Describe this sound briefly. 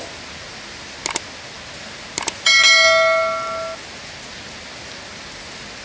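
Steady hiss of falling or sprayed water, as in a rain bath.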